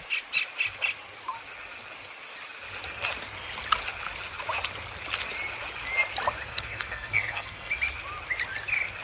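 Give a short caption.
Forest ambience of assorted bird chirps and calls.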